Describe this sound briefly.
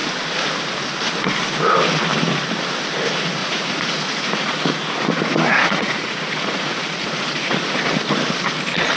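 Mountain bike rolling downhill over a wet, slushy forest track: steady tyre and wind noise, with occasional sharp clicks and rattles from the bike over bumps.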